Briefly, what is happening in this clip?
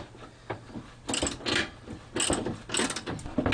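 Metal clicks and knocks of hand tools and parts as the rear two-up seat and rack assembly of an Arctic Cat 500 TRV ATV is worked loose.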